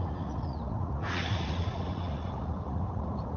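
A person taking one deep, audible breath of about a second, starting a little over a second in, over a low steady background rumble.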